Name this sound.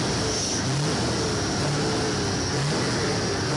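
truck engine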